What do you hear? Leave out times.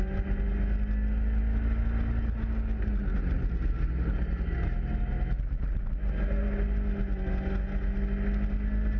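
Caterham Roadsport race car's Ford Sigma 1.6 four-cylinder engine heard from the cockpit at racing speed. The engine note climbs through the revs and drops several times as the driver shifts gear and lifts for corners. Heavy wind rumble on the open-cockpit microphone runs underneath.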